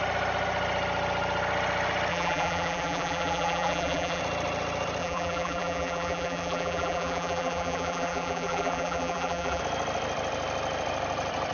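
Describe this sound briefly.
2012 Ural Patrol's 750cc air-cooled flat-twin engine idling just after a cold start, with the enrichners on both carburetors pulled out.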